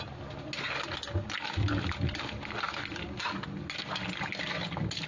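Crabs, mussels and shrimp cooking in a metal wok: a dense run of irregular crackles and clicks, with light clinks of shells against the pan.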